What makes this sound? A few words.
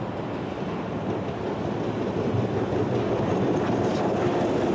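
train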